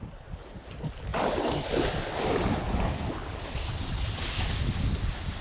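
Wind buffeting an action camera's microphone, with water rushing and splashing under a kiteboard as it planes across choppy sea. The rush grows louder about a second in and stays steady.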